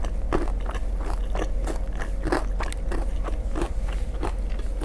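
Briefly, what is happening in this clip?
Close-miked chewing and biting of crispy breaded fried chicken, with many short sharp crunches throughout, over a faint steady hum.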